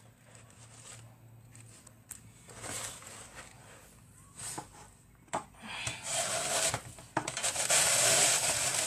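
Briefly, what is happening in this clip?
Kitchen handling sounds at the counter: scattered light knocks and clinks of dishes and containers.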